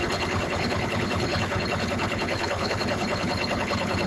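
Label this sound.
embroidery machine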